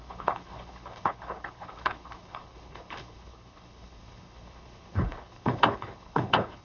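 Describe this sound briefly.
Footsteps and a wooden door: a run of sharp, irregularly spaced knocks and thumps.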